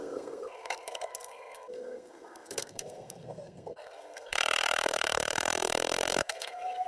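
Light metallic clicks and taps as steel parts are handled, then, about four and a half seconds in, a loud two-second run of rapid hammer blows on a steel plate, with the steel ringing. The hammering peens over the rivet that holds the latch on the steel stove door. It stops suddenly.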